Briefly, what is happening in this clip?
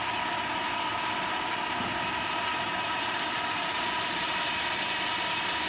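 Slag processing plant machinery running steadily: a dense mechanical din with several steady hum tones.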